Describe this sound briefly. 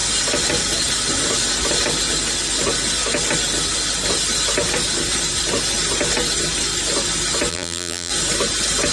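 Automatic induction brazing machine running.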